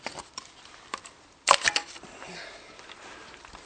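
Knocks and clicks of handling as a golf ball is loaded into the barrel of a PVC potato gun, with one louder knock a little under one and a half seconds in.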